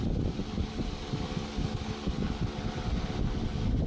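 Handling noise close to a phone's microphone: irregular low thumps and rubbing as a hand moves over skin and fabric near the phone.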